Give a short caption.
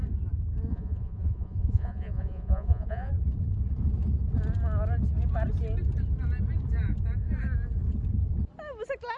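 People talking over a steady low rumble, like a vehicle in motion heard from inside.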